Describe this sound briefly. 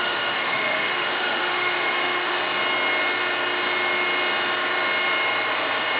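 Selco baler's motor and hydraulic pump running steadily while the ram is driven inward in manual mode: a continuous even hum with a steady whine.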